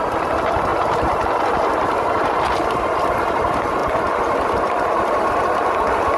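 Pedal-assist e-bike riding along an asphalt road: steady tyre and wind noise, with wind buffeting the microphone and a faint steady high whine.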